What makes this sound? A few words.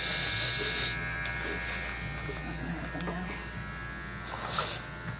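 hair clipper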